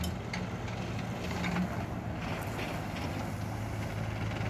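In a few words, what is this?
excavator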